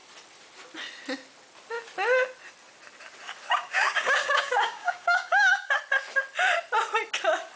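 People laughing and giggling in quick, high bursts, growing louder and more continuous about three and a half seconds in.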